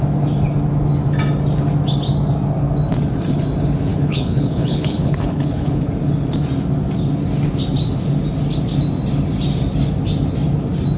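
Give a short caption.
Small birds chirping repeatedly in short, quick, falling notes over a steady low hum.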